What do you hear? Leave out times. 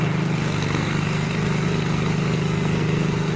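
Wheel Horse D-180 garden tractor's engine driving a rear rototiller through the PTO clutch.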